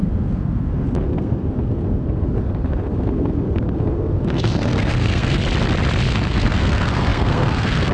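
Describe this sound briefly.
Wind buffeting the microphone of an action camera on a car driving at highway speed, a heavy low rumble mixed with road noise.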